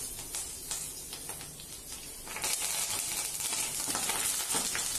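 Fresh curry leaves sizzling and crackling in hot oil with a tempering of spices, garlic and chillies, stirred with a wooden spatula. The sizzle grows louder about two and a half seconds in.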